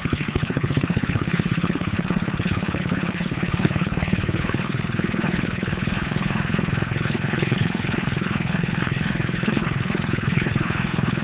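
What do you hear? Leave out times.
Small old air-cooled stationary engine idling very slowly, each firing stroke heard separately while its throttle is held down below the governor's setting.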